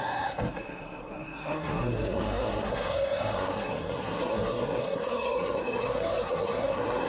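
Racing quadcopter's brushless motors and Race Kraft 5051 propellers whining, heard from the onboard camera. The pitch rises with throttle, then cuts off abruptly about half a second in. It spools back up a second or so later and settles into a steady whine that wavers with small throttle changes.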